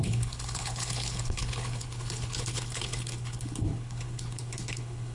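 Thick pumpkin purée and egg mixture being poured from a bowl into a glass baking dish: a run of small wet clicks and ticks, with a sharper tap about a second in, over a low steady hum.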